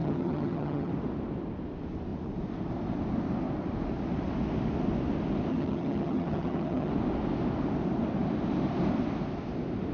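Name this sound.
ocean waves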